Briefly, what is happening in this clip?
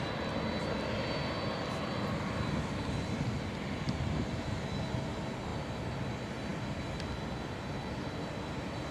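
Jet airliner engines running, a steady rush with a thin high whine through it.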